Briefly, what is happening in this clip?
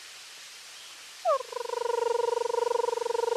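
A woman's voice.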